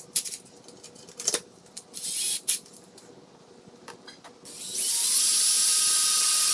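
A few handling clicks and knocks, then a cordless drill runs steadily for about two seconds near the end, its bit boring into a wooden block with a steady motor whine.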